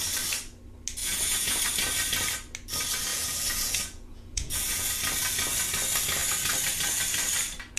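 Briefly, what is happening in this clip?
Remote-controlled toy larva's small gear motor running with a ratchety mechanical rattle as its segmented body wriggles along, stopping briefly several times as the control button is released.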